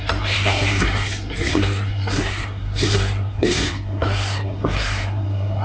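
Plastic squeegee rubbing and scraping over self-adhesive vinyl film on a wall, in a string of short repeated strokes as the film is smoothed flat, over a steady low hum. The sound cuts off abruptly near the end.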